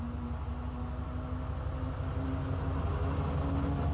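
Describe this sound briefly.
Colas Rail Class 70 diesel locomotive 70803 passing at close range.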